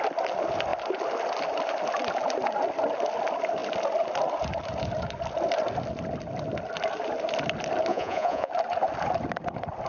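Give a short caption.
Muffled underwater sound picked up by a camera in a waterproof housing while snorkelling: a steady hum of water noise with irregular low gurgles and sloshing from the swimmer's strokes and bubbles.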